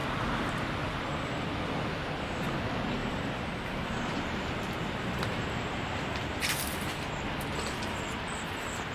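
Steady background rumble of engines with a faint low hum, and a single sharp click about six and a half seconds in.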